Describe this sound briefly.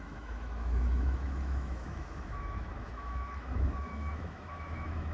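Wheel loader working with its diesel engine rumbling.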